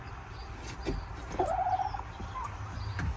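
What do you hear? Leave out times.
Domestic hens calling softly while they peck at feed in a metal trough feeder, with scattered clicks from their beaks.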